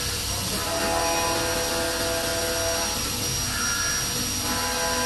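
Steady electric motor hum and whine, several tones shifting in pitch every second or two.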